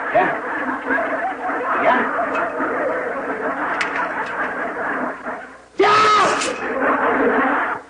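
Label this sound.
audience laughter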